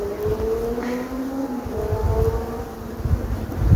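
Honeybees buzzing over an open hive: several steady hums at slightly different pitches, each drifting slowly up or down, over a low rumble.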